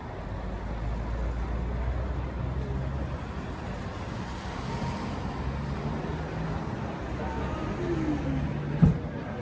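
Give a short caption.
Steady traffic and motor vehicle engine noise, with low rumbling that swells and fades as vehicles pass, and scattered voices of people nearby.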